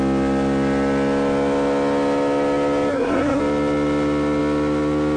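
KTM Duke 200's single-cylinder engine running through an SC-Project SC1-R exhaust with a custom powerbomb header, holding a steady engine speed while riding.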